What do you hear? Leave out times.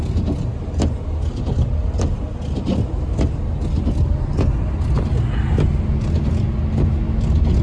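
Inside-the-cab sound of a vehicle driving on a snow-covered road.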